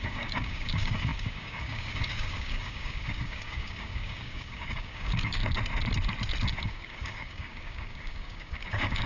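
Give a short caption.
Mountain bike being ridden along a dirt singletrack trail: tyre noise and the bike rattling over bumps.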